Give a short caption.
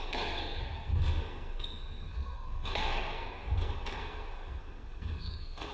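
Squash rally.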